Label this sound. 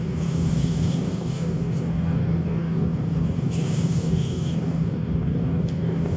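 comb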